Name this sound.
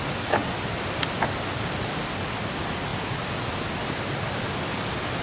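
background noise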